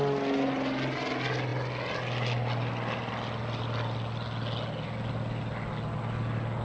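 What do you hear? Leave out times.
Pitts Special aerobatic biplane's piston engine and propeller in flight.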